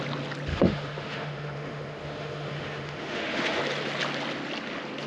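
Water lapping and trickling around a bass boat's hull over a faint low hum, with one sharp knock about a second in.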